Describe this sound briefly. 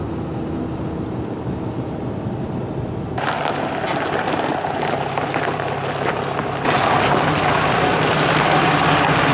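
Pickup truck towing a large enclosed trailer pulling up, its engine running with tyre noise on gravel.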